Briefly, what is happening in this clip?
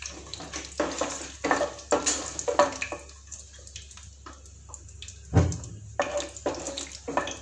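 Hot oil sizzling and crackling around whole spices in a nonstick pan while a wooden spatula stirs and scrapes across the pan.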